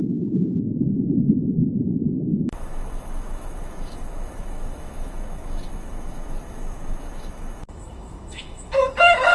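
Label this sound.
rooster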